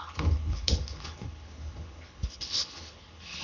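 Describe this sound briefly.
A cat pawing at a plastic bucket of water.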